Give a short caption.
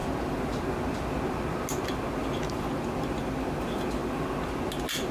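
A handful of light metallic clicks, five spread irregularly, as the timing relay's dial and pin mechanism is worked by hand, over a faint steady hum.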